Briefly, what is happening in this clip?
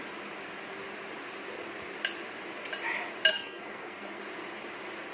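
Metal spoon clinking against a dish while soup is eaten: a few sharp, ringing clinks.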